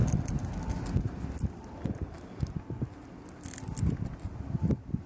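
Fingers handling CAT5 wires and a plastic RJ45 keystone jack, pressing the wires into its slots: soft rustling and scattered light clicks, one sharper click about one and a half seconds in.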